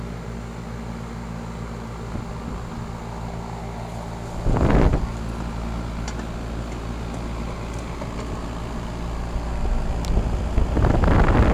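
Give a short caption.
2008 Carrier 2.5-ton central air-conditioner condensing unit running with a steady hum.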